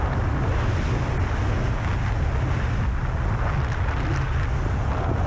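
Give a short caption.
Steady rush of wind buffeting the camera's microphone, heaviest in the low end, as a tandem parachute descends under an open canopy.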